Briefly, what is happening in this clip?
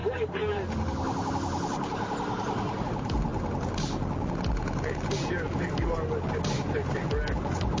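Police patrol car siren sounding a fast, rapidly repeating warble during a pursuit, picked up by the cruiser's dashcam over the car's engine.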